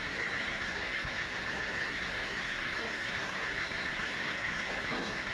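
Band sawmill running steadily with no cut under way: an even mechanical whirr and hiss from the machine's drive and blade.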